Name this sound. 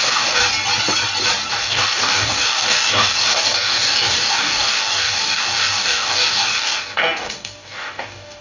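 pot of gravy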